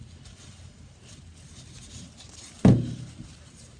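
Soft rustling of jute twine and ribbon being worked by hand as a knot is tied around a bundle of wine corks. One sharp, loud thump comes about three seconds in.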